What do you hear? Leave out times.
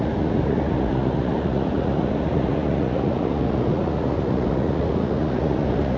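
Whitewater rapids rushing over rock ledges close by: a steady, loud wash of water.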